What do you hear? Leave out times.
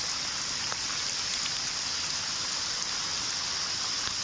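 Rainwater runoff rushing down a steep hillside footpath and a small rocky cascade, a steady hiss of flowing water mixed with heavy rain.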